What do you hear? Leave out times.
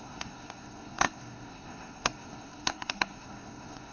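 Handling noise.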